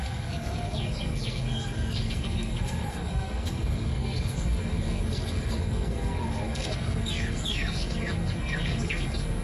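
Small birds chirping, many short, quick calls that drop in pitch, coming in clusters, over a steady low outdoor rumble.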